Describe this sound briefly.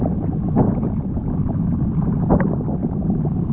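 A boat running.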